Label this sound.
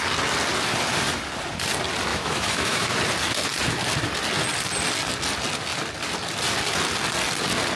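plastic wrap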